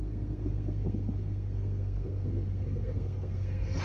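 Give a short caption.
Car driving at steady speed, heard from inside the cabin: a constant low rumble of engine and road noise.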